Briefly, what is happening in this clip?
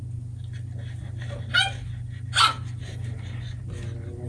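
Boston Terrier puppies barking and growling in play.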